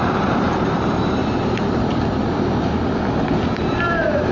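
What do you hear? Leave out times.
Steady city street traffic noise with a tram on the tracks in the distance.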